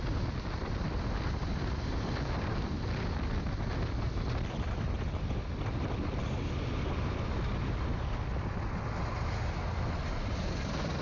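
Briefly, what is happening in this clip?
Onboard sound of a Sodikart RT8 rental kart at racing speed: the engine running under heavy wind buffeting on the microphone, a steady loud noise with no distinct pitch.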